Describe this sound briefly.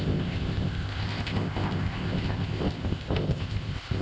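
Wind buffeting a chest-mounted action camera's microphone on a moving bicycle: a steady low rumble with uneven gusts.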